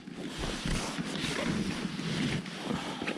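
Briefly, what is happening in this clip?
Handling noises from a motorcycle helmet: sharp plastic clicks and rustling as a charging cable is plugged into the helmet's communication unit.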